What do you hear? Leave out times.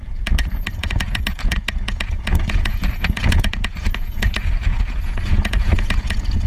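Mountain bike rattling and clattering over a rough, rocky dirt descent, with dense knocks from the frame and chain and heavy wind rumble on the camera microphone.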